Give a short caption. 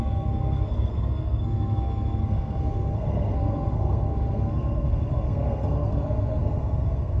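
Steady low engine drone and road noise heard inside a semi-truck's cab while it drives at road speed.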